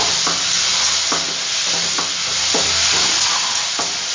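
Tomato-puree masala sizzling in ghee in a nonstick kadhai as a wooden spatula stirs and scrapes through it, a soft scrape about twice a second over a steady sizzle. The masala is being fried until the ghee separates.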